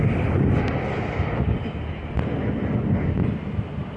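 City street traffic with wind buffeting the microphone, plus a sharp click about two and a half seconds in and a fainter one a second later.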